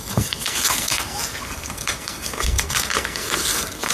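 Crinkling and rustling of a small paper slip being handled, with a scatter of light ticks and one sharper click about two seconds in.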